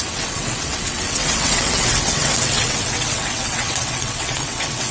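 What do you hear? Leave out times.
Thick almond halwa paste cooking with ghee in a non-stick pan, sizzling and bubbling as a spatula stirs and scrapes through it, with many small scattered ticks and taps.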